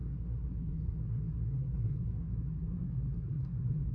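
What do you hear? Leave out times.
Cummins ISX diesel engine of an International ProStar truck running steadily.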